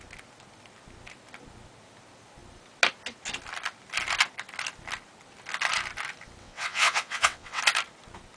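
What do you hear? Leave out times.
A 3x3 Rubik's cube being turned rapidly, its plastic layers clicking and clacking in quick bursts.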